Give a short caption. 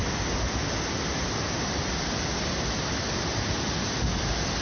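Steady, unbroken rush of the Vânturiș waterfall's falling water, with a few low bumps on the microphone.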